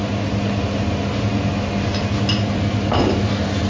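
A metal spoon clinking on cookware: two light ticks about two seconds in, then one sharp clink with a short ring about three seconds in. A steady low hum runs underneath.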